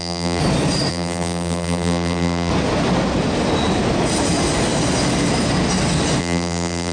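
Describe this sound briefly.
Autorack freight cars rolling past: a steady rumble of steel wheels on the rails, with thin high-pitched wheel squeals that come and go.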